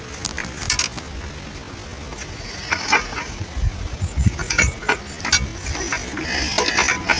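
Single-cylinder diesel pumpset engine being hand-cranked with its starting handle: scattered metallic clicks and clanks that come quicker and louder near the end as the cranking builds up.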